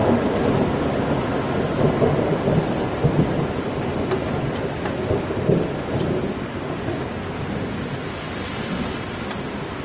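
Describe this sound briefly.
Thunder.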